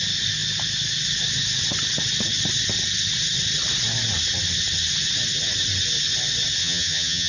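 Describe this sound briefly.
Steady high-pitched drone of an insect chorus, unbroken throughout, over a low rumble.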